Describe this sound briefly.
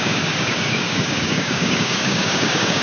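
Small ocean waves breaking and washing over a shallow beach, a steady surf hiss.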